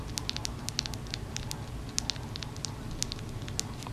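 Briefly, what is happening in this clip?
Baby Syrian hamster pup eating.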